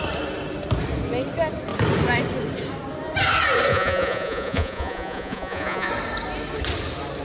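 Badminton rally in a large echoing hall: a few sharp cracks of rackets striking the shuttlecock, with voices calling out for about a second near the middle.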